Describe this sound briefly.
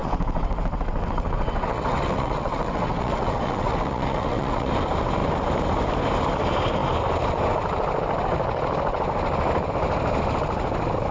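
Two U.S. Marine Corps CH-46E Sea Knight tandem-rotor helicopters flying low and close, their twin turboshaft engines and rotors making a loud, steady, rapid chop; one comes down to hover low nearby.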